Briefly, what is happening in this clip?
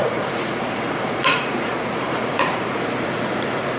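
Metal spoon scraping and clinking against mixing bowls.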